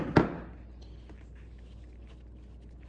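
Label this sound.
ratchet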